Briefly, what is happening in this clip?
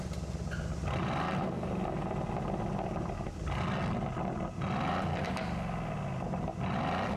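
2019 Aston Martin Vantage's twin-turbo V8 exhaust, running loud and revved several times, the pitch rising and falling with each blip of the throttle.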